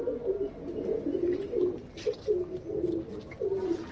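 A flock of Pakistani high-flyer domestic pigeons cooing, several low coos overlapping one another.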